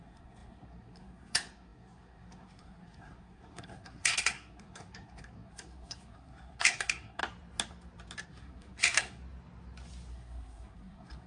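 Screwdriver working a hose clamp on a motorcycle's fuel hose: scattered sharp metallic clicks and clacks of the tool on the clamp and nearby metal. One click comes about one and a half seconds in, and louder clusters come near the middle and towards the end, over a steady low hum.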